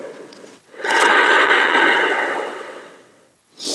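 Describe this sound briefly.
Slow, deep breathing of a person holding a yoga pose.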